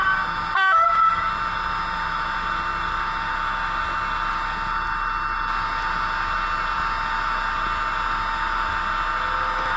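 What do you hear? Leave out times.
Sound decoder of a Roco HO-scale SNCF BB26000 electric locomotive model, played through its small onboard speaker.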